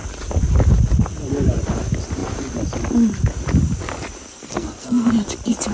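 Footsteps on a dirt path and rustling from walking, as irregular soft thumps, over a steady high buzz of insects.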